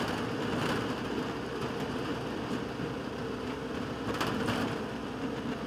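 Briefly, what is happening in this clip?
Small engine of a rail motorcar (speeder) running steadily as it rolls slowly along the track, with a few louder noises on top.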